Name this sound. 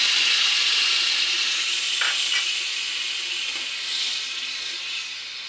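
frying food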